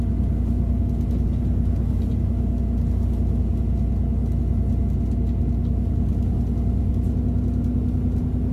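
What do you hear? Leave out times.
Alexander Dennis Enviro400 diesel double-decker bus heard from inside the passenger saloon, its engine and driveline running steadily under way.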